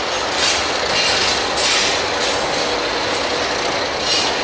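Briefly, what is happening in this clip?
Several NSWGR 48 class diesel locomotives accelerating.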